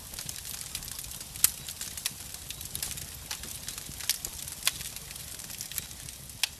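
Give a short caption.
Open wood fire crackling: sharp, irregular pops over a low steady rumble.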